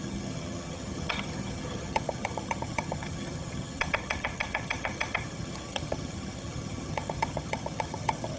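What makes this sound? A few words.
push buttons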